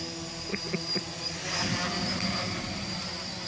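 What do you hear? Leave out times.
Small quadcopter drone hovering, its propellers whirring steadily.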